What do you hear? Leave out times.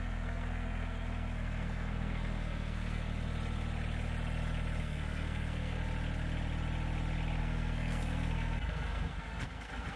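Diesel engine of a Kioti NS6010 compact tractor running.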